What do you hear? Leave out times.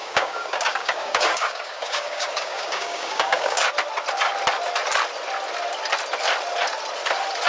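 Bowling alley clatter played fast: a dense run of sharp clicks and knocks from pins falling and pinsetter machinery, with short chirping tones scattered through.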